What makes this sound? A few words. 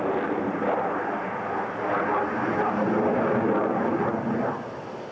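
jet aircraft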